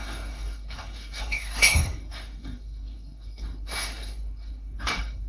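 Packing material being handled during an appliance unboxing: a sharp clatter about one and a half seconds in, then two brief rustling, scraping noises.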